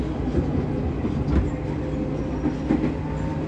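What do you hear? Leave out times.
Electric commuter train running along the track, heard from inside the carriage: a steady rumble and hum.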